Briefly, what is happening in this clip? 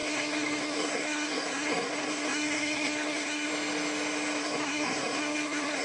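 CNC milling machine spindle running with a small end mill cutting a metal part, a steady, unchanging machine hum with a constant tone and continuous cutting noise.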